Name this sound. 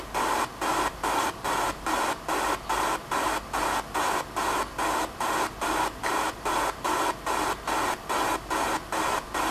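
noise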